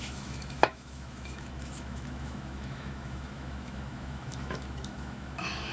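Kitchen handling noises over a steady low hum: one sharp knock just under a second in, a couple of faint ticks later, and a brief rustle near the end as an arm moves close past the microphone.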